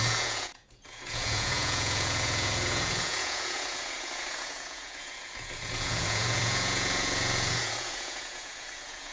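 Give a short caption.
Handheld electric hair-injection machine running as it punches curly hair into a lace wig base.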